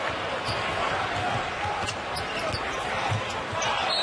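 Basketball dribbled on a hardwood court, a few low bounces, over steady arena crowd noise.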